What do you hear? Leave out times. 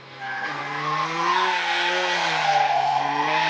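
2JZ inline-six engine of a Toyota GR86 drift car running at moderate revs as the car slides through a corner, its note wavering up and down.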